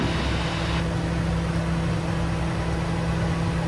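Steady cockpit drone of a Piaggio P180 Avanti in the climb: its twin pusher turboprops and the airflow make a constant low hum over an even rushing noise.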